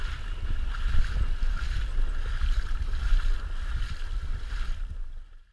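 Wind buffeting the microphone in gusts over the wash of shallow water, cutting off suddenly about five and a half seconds in.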